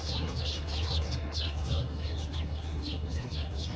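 A flock of many birds chirping together, a dense run of quick, overlapping, downward-sliding chirps.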